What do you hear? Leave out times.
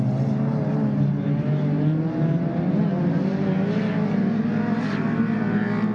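Several autocross touring cars' engines racing flat out together on a dirt track, pitches rising and falling as the drivers rev and shift.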